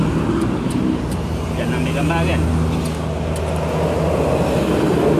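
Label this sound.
traffic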